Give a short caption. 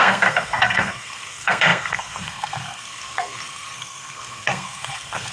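Sliced cabbage, onion, carrot and zucchini sizzling in hot oil in a nonstick frying pan over high heat, a steady hiss, with irregular clacks and scrapes of a spatula tossing the vegetables against the pan.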